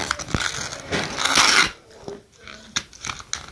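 Cardboard Kinder Schokolade box being handled and pried open by hand: scattered crackles and scrapes of cardboard, with a louder crunchy scrape a little under one and a half seconds in and a short lull after it.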